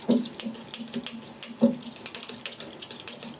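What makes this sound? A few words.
serving tool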